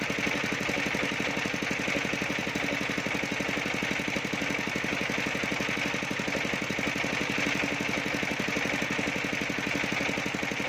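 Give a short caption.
Homemade engine-driven circular sawbench running steadily as its blade rips lengthwise through a coconut-wood plank, the engine's even pulsing under the hiss of the cut.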